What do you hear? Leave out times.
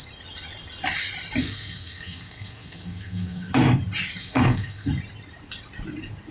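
Onion-tomato masala frying in oil in an iron kadhai while gram flour is sprinkled in and stirred with a steel spatula: a steady high sizzle.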